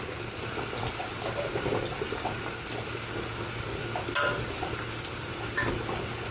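Wooden spoon stirring chicken and potatoes in a large aluminium pot of simmering broth, soft scrapes over a faint steady bubbling hiss. A sharp knock about four and a half seconds in.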